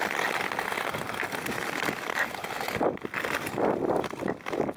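Ice skates gliding and scraping on frozen lake ice, in irregular surges, with wind rushing over the microphone.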